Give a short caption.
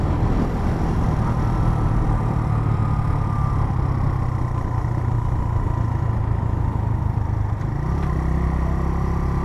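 Suzuki GS 150 SE motorcycle's single-cylinder four-stroke engine running under way, with wind rush over the handlebar-mounted camera.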